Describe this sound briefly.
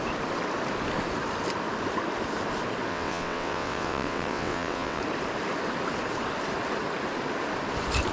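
Shallow stony river flowing, a steady rush of water over the riffles.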